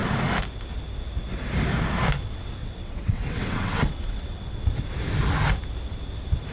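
A knife slicing again and again through blocks of kinetic sand: about five gritty crunching cuts, each lasting about a second and most ending in a sharp click.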